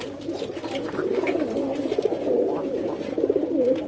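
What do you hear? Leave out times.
A loft of fancy pigeons, fantails among them, cooing continuously in many overlapping low calls, with frequent short clicks and wing flaps.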